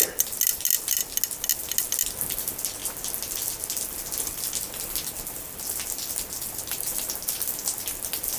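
A quick run of about eight light, sharp clicks with a slight ring, roughly four a second, stopping about two seconds in; after that only a faint hiss.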